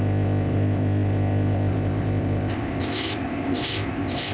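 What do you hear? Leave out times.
Steady electric motor hum at the spray booth.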